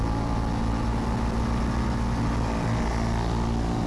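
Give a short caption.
KTM Duke 250's single-cylinder engine pulling at riding speed.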